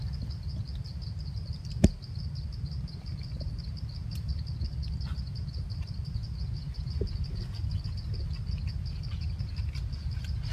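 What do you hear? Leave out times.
Steady, high-pitched insect buzz that pulses rapidly without a break, over a low rumble.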